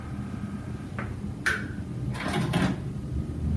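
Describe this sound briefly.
Vintage cassette decks being switched on one after another, giving a handful of sharp mechanical clicks and clunks from power switches and tape transports engaging.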